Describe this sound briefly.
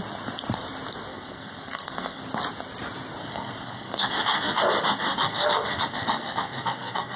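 A small terrier-type dog panting hard.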